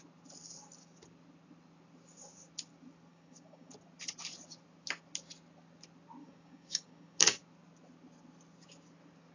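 Double-sided tape being pulled off its roll in short hissing strips and pressed along the edge of kraft cardstock, among light clicks and snaps of the tape and roll being handled. One sharper knock about seven seconds in.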